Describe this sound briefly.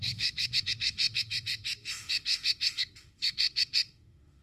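Female prenjak sawah (a prinia) giving its long 'ngekrek' klik call: long runs of rapid, dry clicks that stop for short pauses and start again.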